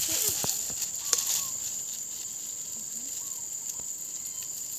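Steady high-pitched insect drone, with a couple of short faint voice sounds and two light clicks in the first second and a half.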